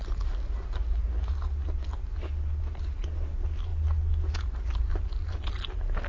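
A person chewing a mouthful of soft sponge cake, with many short wet mouth clicks and smacks over a steady low hum.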